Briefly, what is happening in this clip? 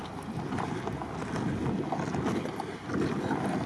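SsangYong Kyron SUV crawling over loose rubble stone: a low rumble with irregular clacks and crunches of rocks shifting under its tyres.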